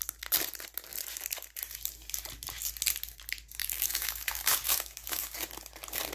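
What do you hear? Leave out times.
Foil wrapper of a Pokémon Lost Origin booster pack crinkling and crackling as it is handled between the fingers.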